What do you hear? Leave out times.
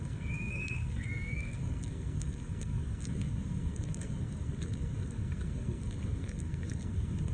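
Outdoor ambience.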